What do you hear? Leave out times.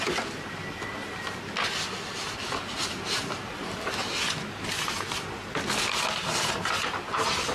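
Hands rubbing and smoothing paper flat against a notebook cover on a table.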